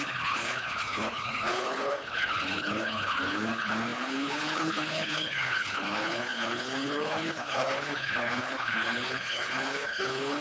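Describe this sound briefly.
BMW E36 3 Series drifting in tight donuts, its engine revving up and down again and again as the throttle is worked, over continuous tyre squeal from the spinning rear wheels.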